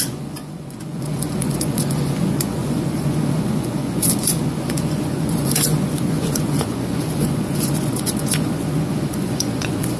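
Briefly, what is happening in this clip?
A few sharp clicks and taps as the glued glass back cover of a Samsung Galaxy S6 Edge is pried up and lifted off its frame, over a steady low hum.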